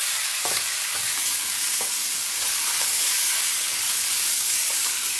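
Pieces of pig knuckle sizzling steadily as they are stir-fried in a hot oiled pan, with a few knocks and scrapes of the spatula against the pan as it turns them. The sizzle is the water from the pork being cooked off before the skin turns golden.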